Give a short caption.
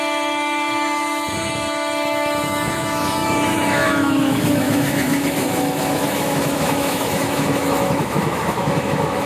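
An ALCO diesel locomotive passes at speed with its horn sounding.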